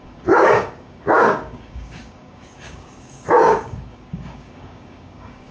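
German Shepherd barking: four barks, three about a second apart, then a fourth about three and a half seconds in.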